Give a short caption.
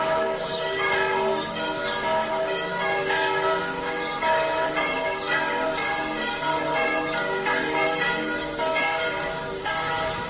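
Bells pealing, struck over and over in quick succession so that their tones ring on and overlap.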